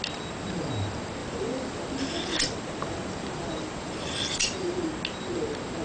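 Paring knife blade drawn along a steel honing rod: two short scraping strokes about two seconds apart, each swelling to a sharp metallic scrape as the blade runs off the steel, with a couple of faint clicks between. These are honing passes on either side of the blade to realign its edge.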